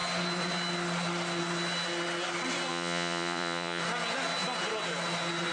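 Electric random orbital sander running steadily on a wooden cutting board, a high motor whine over a low hum and the hiss of the pad on the wood.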